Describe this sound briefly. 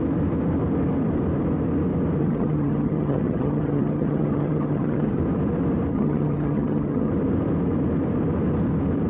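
Steady cabin noise of an Airbus A320-216 in flight, heard from a window seat by the wing: an even, unbroken drone of its CFM56 engines and the airflow, deepest and loudest in the low range.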